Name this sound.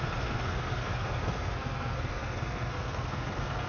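rumble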